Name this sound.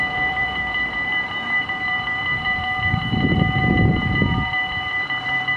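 crossing bell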